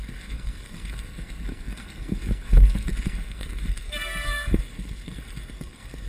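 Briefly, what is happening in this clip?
Mountain bike descending a gravel forest trail, heard from a camera mounted on the rider: wind buffeting the microphone, tyres on gravel and the bike rattling over bumps.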